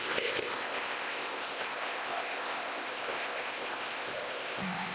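Shallow stream running over rocks: a steady, even rush of water, with a couple of brief clicks about half a second in.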